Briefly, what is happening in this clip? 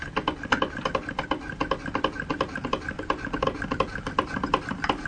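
Willcox & Gibbs chain-stitch sewing machine running.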